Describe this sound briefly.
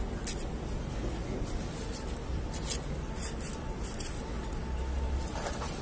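A metal blade scraping and digging through dry, gritty potting soil in a clay pot, in short irregular scratches over a low steady hum.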